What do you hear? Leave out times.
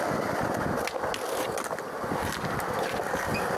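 Skateboard wheels rolling on smooth concrete in a steady rumble, with sharp clacks and knocks of the board at irregular intervals.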